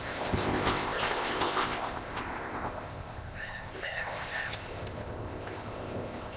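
Sodium persulfate etchant sloshing in a plastic etching tray as it is rocked by hand over a copper circuit board, faint and coming in swells. Two short squeaks about three and a half seconds in.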